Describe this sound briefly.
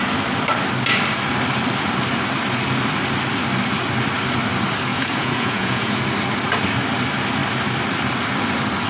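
Chicken and vegetables sizzling in a frying pan with water in it, stirred with a wooden spoon.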